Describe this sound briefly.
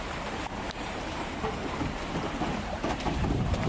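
Wind buffeting the microphone over lapping lake water.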